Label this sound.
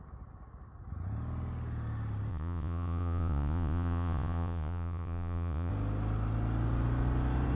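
motorcycle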